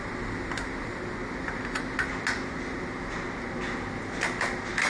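Sharp little clicks and taps of a screwdriver working screws out of an HP G62 laptop's plastic base and of an access cover being pried off, three louder clicks close together near the end, over a steady background hum.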